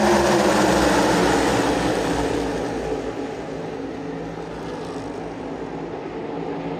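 A pack of NASCAR Cup Series stock cars' V8 engines racing past, several engine notes falling in pitch as they go by. The sound is loudest near the start and fades over the next few seconds to a steady, distant drone as the field runs away around the track.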